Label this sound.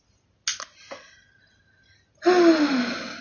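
sigh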